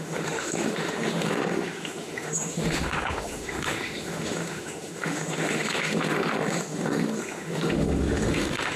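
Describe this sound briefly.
Water trickling and splashing at a bird pond, in irregular bursts, with a few faint high bird chips.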